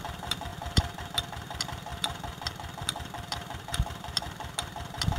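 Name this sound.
diesel engine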